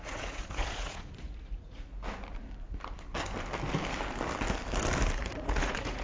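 Clear plastic packaging crinkling and rustling as it is handled, growing louder about three seconds in.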